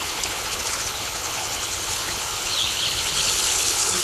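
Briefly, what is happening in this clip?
Outdoor bush ambience with short, rapid chirping trills from wildlife a few times.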